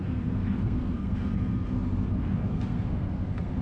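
Steady low rumbling hum of a cargo ship's machinery heard from the wheelhouse, over a rushing noise of wind and sea as the bow drives through heavy storm waves.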